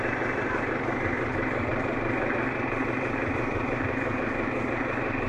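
Kia Bongo Frontier engine idling steadily at an even speed, heard from inside the cab.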